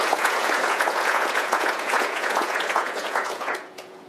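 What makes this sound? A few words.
applause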